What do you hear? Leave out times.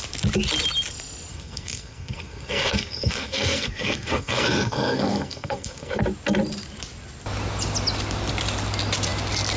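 A knife cutting a yellow onion on a wooden cutting board and fingers peeling off its dry, papery skin: irregular scrapes, rustles and sharp taps of the blade on the wood.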